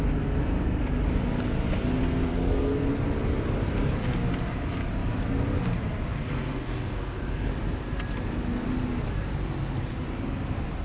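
Toyota Land Cruiser driving over sand dunes, heard from inside the cabin: a steady deep rumble with the engine note rising and falling as it revs on the slopes, and a few light knocks.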